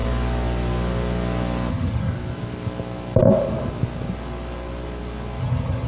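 Steady electrical mains hum. About three seconds in there is a single sharp knock that rings out briefly, followed a moment later by a small click.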